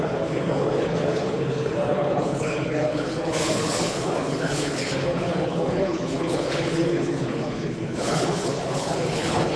Smíchovské nádraží restaurace Oáza Praha, Česká republika - Ambience during the lunch
Prague-Prague, Czech Republic, 14 November